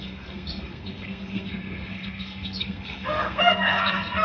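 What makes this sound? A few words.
rooster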